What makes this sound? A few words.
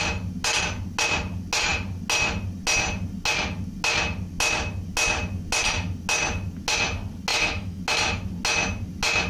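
forging hammer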